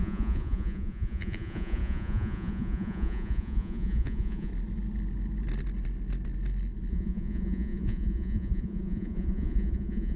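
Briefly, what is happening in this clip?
Steady low rumble and drone of a moving vehicle, with a few short clicks and knocks over it.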